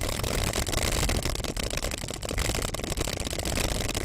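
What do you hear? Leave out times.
Wind buffeting the camera's microphone and the mountain bike rattling over a loose gravel track on a fast downhill run: a loud, constant rush and rumble with frequent small knocks.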